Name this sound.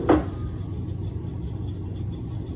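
dishes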